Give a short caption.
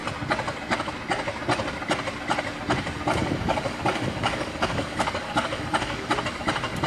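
English Electric 16-cylinder diesel engine of a Class 50 locomotive running while stationary.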